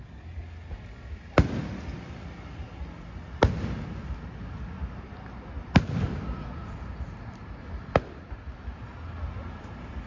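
Aerial fireworks bursting overhead: four sharp bangs about two seconds apart, each followed by a brief echo, over a steady low rumble.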